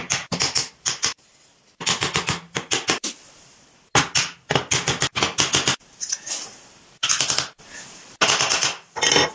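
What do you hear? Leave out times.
Hand-tool woodworking: a hand plane shaving wood in long strokes, and a hammer tapping wooden joinery parts together in quick runs of taps.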